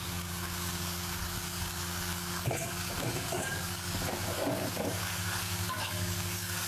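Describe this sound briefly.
Stir-frying in a wok: food sizzling steadily while a metal spatula scrapes and knocks against the wok, busiest in two spells, over a steady low hum.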